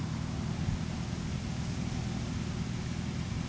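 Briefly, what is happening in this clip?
Diesel engine of farm machinery running steadily at a constant speed, a continuous low hum.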